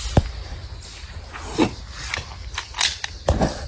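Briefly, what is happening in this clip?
Sharp metallic clicks and clacks of a semi-automatic pistol being worked by hand to clear a jam and chamber a round again.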